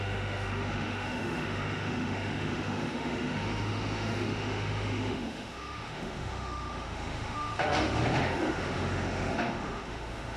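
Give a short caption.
Caterpillar 432E backhoe loader's diesel engine running, its pitch rising and falling as the front bucket pushes and spreads corn stalks.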